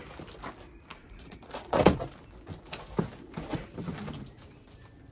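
A taped cardboard box being pulled open and rummaged, with rustling and scraping and a few sharp knocks, the loudest about two seconds in, as a bicycle wheel is lifted out of it.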